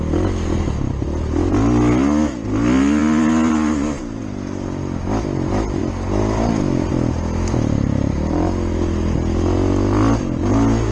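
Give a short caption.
Dirt bike engine under way, its pitch rising and falling again and again as the throttle opens and closes on the trail.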